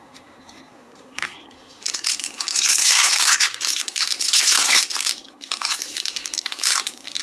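A foil trading-card pack torn open and crinkled by hand. It is quiet for about two seconds apart from one small click, then a dense run of crackling and tearing lasts about three seconds, followed by lighter, scattered crinkles.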